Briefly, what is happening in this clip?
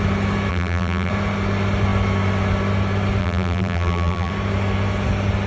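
Diesel engines of several large farm tractors running steadily under load as they pull cultivators through the soil, a low, even drone.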